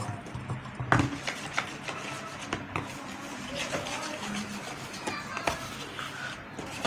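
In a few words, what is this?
mixing bowl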